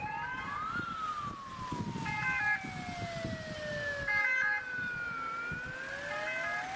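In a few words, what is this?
siren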